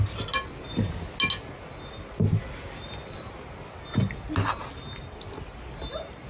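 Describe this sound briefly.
Tableware clinking and knocking as stewed chicken is dished out with a serving spoon onto plates: a dozen or so separate clinks.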